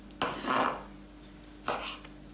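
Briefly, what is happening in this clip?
Kitchen knife cutting orange on a wooden cutting board: faint scraping strokes through the fruit.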